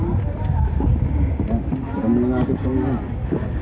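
Wind buffeting the action camera's microphone with a fluctuating rumble, with people's voices in the background; one voice is drawn out a little past two seconds in.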